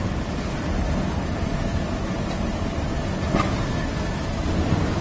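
Steady mechanical running noise of a toilet paper production line's machinery, with one sharp click about three and a half seconds in.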